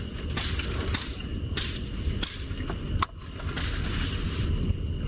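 Tableware clicking and knocking during a meal: about five sharp clicks, the loudest a little over three seconds in, over a steady low rumble.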